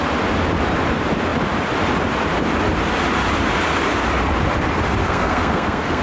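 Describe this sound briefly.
Heavy storm surf breaking on rocks and against a harbour breakwater, a continuous rush of water that swells each time a big wave breaks. Strong wind buffets the microphone throughout.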